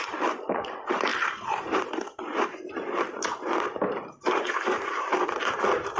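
Refrozen block ice thickly coated in matcha powder being bitten and chewed, a rapid run of sharp crunches and cracks with a short pause about four seconds in.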